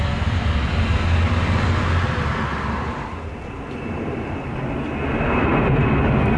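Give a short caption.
Departing twin-engine jet airliners climbing out: the low rumble of a British Airways jet climbing away.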